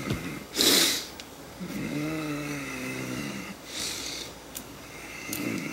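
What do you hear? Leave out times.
A man's breath and mouth sounds.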